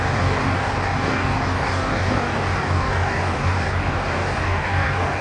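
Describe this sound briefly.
Heavy diesel engine running steadily under load, a low, even rumble.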